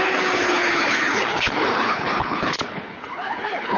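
Several people's voices, one held like a shout, over a loud rushing noise. About halfway through come three sharp cracks close together, and then the sound briefly drops.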